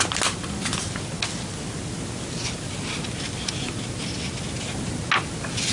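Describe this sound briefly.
Paper pages of a thin book being turned by hand: rustling in irregular bursts, with several sharp page flicks and snaps.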